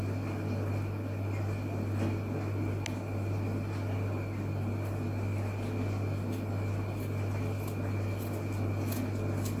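A steady low hum, over which a small knife faintly scrapes the skin and spines off a snake plant leaf; one sharp click about two and a half seconds in.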